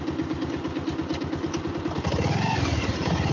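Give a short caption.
Motorcycle engine idling with a steady beat.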